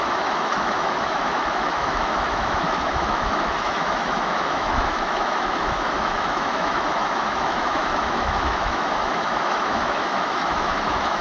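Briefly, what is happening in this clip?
Steady rush of a shallow river running over stones and gravel.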